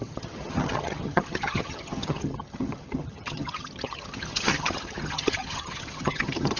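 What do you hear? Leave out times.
Water sloshing and splashing around a fishing kayak while a hooked fish is brought in, with irregular knocks and clicks of gear and a landing net being handled.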